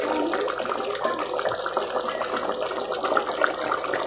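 Pork humba simmering in a pot: the thickened, sticky braising sauce bubbling with many small, irregular pops.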